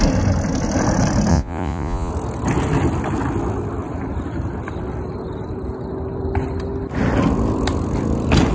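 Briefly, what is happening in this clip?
Bicycle tyres rolling on dirt trails with wind noise on the microphone, the sound changing abruptly several times.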